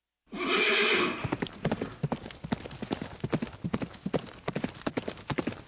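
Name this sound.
hoofbeats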